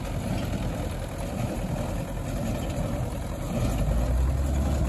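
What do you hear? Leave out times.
Belarus tractor's diesel engine running steadily.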